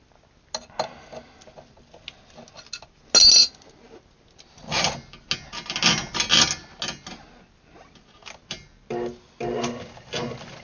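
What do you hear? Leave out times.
Electric drum-type power drain auger running, its steel snake cable clicking and clanking as it is fed into the drain line.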